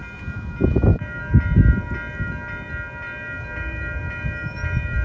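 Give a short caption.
An approaching train's horn, heard from a distance.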